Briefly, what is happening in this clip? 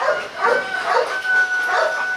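Rottweilers barking and yipping, short calls repeated throughout.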